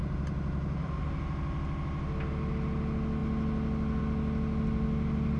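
Volvo EC210CL excavator's diesel engine running steadily, stepping up in pitch about one and a half seconds in as the hydraulics lift the boom and bucket.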